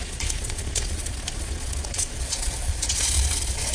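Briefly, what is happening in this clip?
Eel fillet baking with pineapple on foil in a wood-fired oven, sizzling with frequent sharp crackles and pops next to the burning logs, over a low steady rumble.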